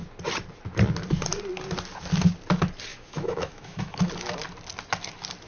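Plastic wrap and foil card packs crinkling and tearing as a trading-card box is cut open with a utility knife and its packs handled. The sound is a run of irregular crackles and clicks.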